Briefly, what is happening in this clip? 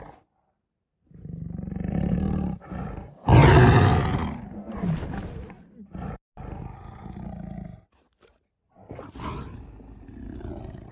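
Recorded tiger growls and a roar from Google Search's 3D AR tiger.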